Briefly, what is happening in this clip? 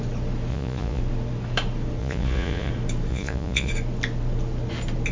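Eating at the table: scattered light clicks and taps of a fork against a plate, with soft handling of the food, over a steady low hum.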